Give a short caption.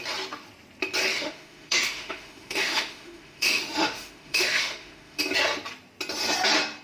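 Long metal spatula scraping and stirring through frying onions in a large metal kadhai.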